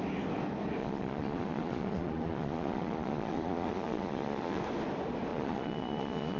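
CTA Blue Line rapid-transit train running along the elevated track, heard from inside the car as a loud, steady rumble. A thin, high, steady tone sounds briefly about five seconds in.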